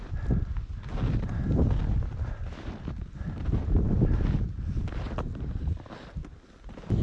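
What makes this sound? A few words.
wind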